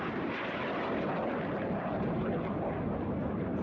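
Single Adour turbofan of a BAe Hawk 127 jet trainer in flight: a steady jet roar.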